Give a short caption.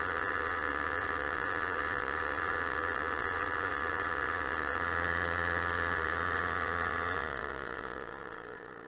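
Paramotor engine running at high throttle.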